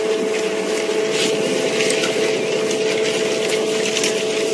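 A steady two-tone hum over a hiss, with faint light crackles of twigs and leaves as elephants browse in the bush.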